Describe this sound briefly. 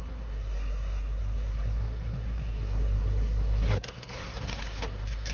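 Hyundai tracked excavator's diesel engine running steadily while its bucket tears into a wood-framed house, with bursts of wood splintering and crunching.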